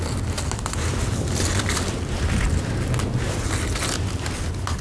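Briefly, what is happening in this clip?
Lettuce leaves being snapped off the plants one at a time and bunched in the hands: crisp crinkling and tearing, with short sharp snaps scattered throughout.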